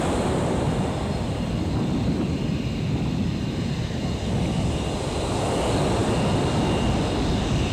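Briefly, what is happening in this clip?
Airbus A321's IAE V2500 turbofan engines running at taxi power as the airliner taxis close by.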